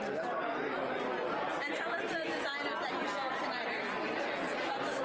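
Speech: a man talking close to the microphone over the chatter of many voices in a busy room.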